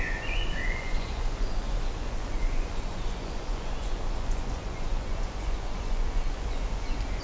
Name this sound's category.
Soundscapes > Nature